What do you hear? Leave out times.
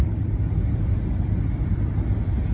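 Steady low rumble of road traffic and vehicle engines, with no sharp events.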